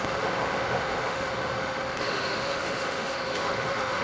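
Metal lathe running with a cutting tool taking a cut in a spinning aluminium workpiece. The steady, loud machining noise stops abruptly near the end.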